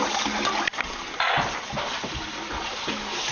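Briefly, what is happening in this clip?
Kitchen tap running into a sink as dishes are washed by hand, with a few clinks and knocks of dishware against the sink.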